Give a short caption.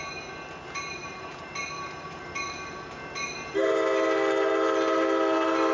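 Nathan K5LA five-chime air horn on an EMD F59PHI locomotive blowing as the train approaches.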